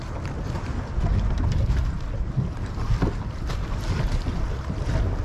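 Wind buffeting the microphone, a dense low rumble that gets louder about a second in, over water lapping around a small skiff. A few short clicks and splashes come about three to four seconds in as a hooked fish is brought to the landing net.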